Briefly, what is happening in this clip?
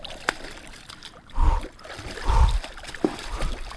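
A big redfish (red drum) thrashing and splashing at the surface beside a kayak while hooked.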